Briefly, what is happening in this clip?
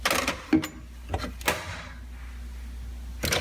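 Water pouring and gurgling in a Keurig single-serve coffee maker.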